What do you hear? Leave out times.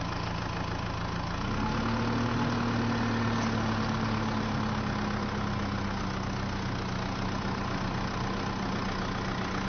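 An engine running steadily at idle.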